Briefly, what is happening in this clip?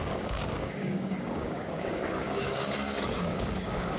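Small engines of several mini moto racing bikes running hard as they lap a circuit, their pitch rising and falling as the bikes accelerate and pass.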